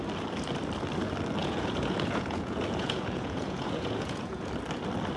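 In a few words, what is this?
vehicle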